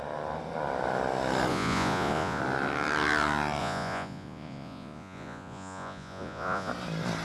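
KTM Duke 390 single-cylinder engine heard from an onboard camera as the bike pulls away and accelerates. It rises in pitch for about four seconds, drops at a gear change, then climbs again.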